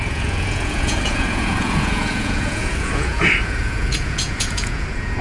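Steady low rumble of an engine idling nearby. About four to five seconds in come a few sharp clicks from the steel gearbox parts being handled.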